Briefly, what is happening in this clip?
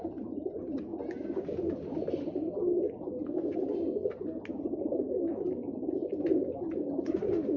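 Many Birmingham Roller pigeons cooing continuously, their coos overlapping into a steady chorus.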